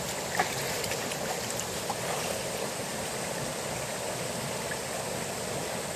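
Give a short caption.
Mountain headwater stream running over rocks and small cascades.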